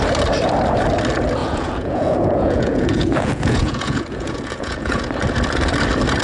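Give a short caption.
Mountain bike riding fast down a dirt trail: knobby tyres rumbling over dirt and stones, with the bike rattling and knocking over bumps.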